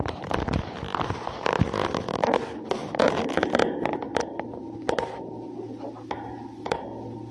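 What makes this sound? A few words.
rooster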